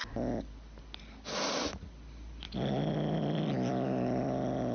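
A tabby kitten with a stick in its mouth makes a low, steady rumble in its throat, starting about three seconds in and lasting nearly three seconds. Before it there is a short burst of rustling noise.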